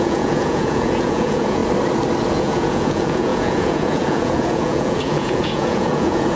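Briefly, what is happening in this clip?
Shredded cabbage and carrots frying in hot oil in a large wok.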